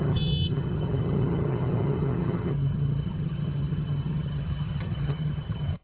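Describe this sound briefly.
Motorcycle engine running with road and wind noise as the bike rides along.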